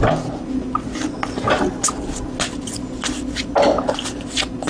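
Basketball trading cards being flipped through by hand: soft, irregular flicks and clicks of card stock sliding off the stack, several times.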